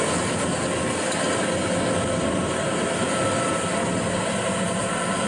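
Kubota DC-93 rice combine harvester running steadily at close range, a loud, even machine noise with a few steady tones in it.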